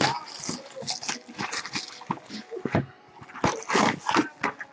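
Cardboard trading-card hobby boxes and their plastic wrap being handled and torn open by hand: a string of irregular crinkles, scrapes and light taps.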